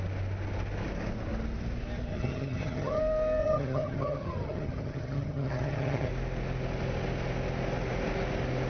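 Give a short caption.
Piston engine and propeller of a light high-wing plane, heard from inside the cabin as it rolls on the runway.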